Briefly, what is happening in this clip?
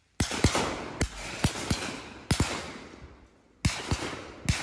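Shotguns firing on a duck drive: after a short lull, a quick run of about a dozen shots, some in close pairs, each echoing away.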